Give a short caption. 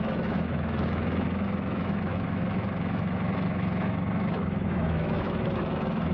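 The Aixam Mega Multitruck's small Kubota 400 two-cylinder diesel engine running steadily while the van is driven, heard from inside the cab.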